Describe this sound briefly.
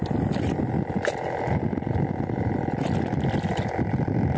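Wind buffeting the microphone over open water as a steady, gusting rumble.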